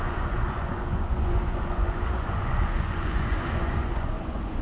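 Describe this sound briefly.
Steady wind rumble on the microphone of a moving bicycle.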